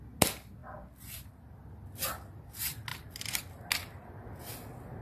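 Daisy Red Ryder spring-powered BB gun: one sharp shot about half a second in, then a run of clicks and rasps over the next few seconds as the lever is worked to cock it again.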